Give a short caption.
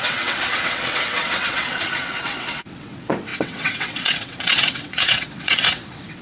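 A tinplate clockwork toy locomotive's key being wound.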